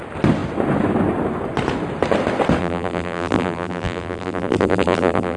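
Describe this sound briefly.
Aerial fireworks shells bursting one after another in a display: a steady string of sharp bangs, some in quick clusters, with a rumble swelling between them.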